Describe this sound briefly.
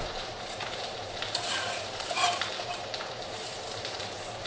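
A utensil scraping sautéed kale and mushrooms out of a pan into a glass bowl of cauliflower mash.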